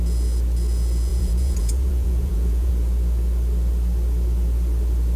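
A steady low hum, with a faint high-pitched whine in broken stretches that stops about one and a half seconds in.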